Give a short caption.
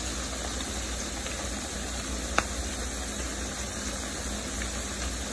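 Salmon patties frying in a skillet of hot oil: a steady sizzle, with a few sharp pops scattered through it.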